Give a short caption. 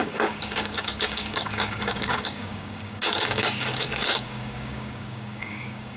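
Makeup brushes and small makeup items clattering and rattling on a table as they are rummaged through for another brush. The rattling comes in two runs.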